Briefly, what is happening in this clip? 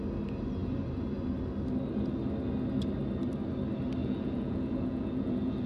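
BNSF intermodal freight train rolling steadily past: a continuous rumble of wheels on rail under a low drone.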